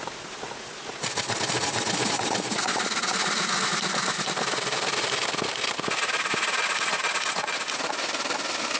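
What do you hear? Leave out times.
Handling and cutting of wooden poles.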